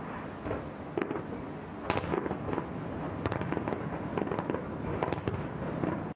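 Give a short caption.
Fireworks display.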